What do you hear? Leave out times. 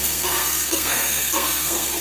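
Onion-tomato masala sizzling in a kadai while a slotted spatula stirs and scrapes through it, with sharp knocks of the spatula against the pan.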